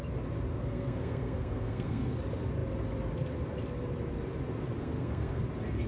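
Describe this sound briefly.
Inside the cabin of a 2007 Daihatsu Terios TX on the move: the engine running under way with steady road and tyre noise.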